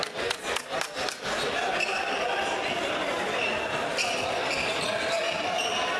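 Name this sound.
basketball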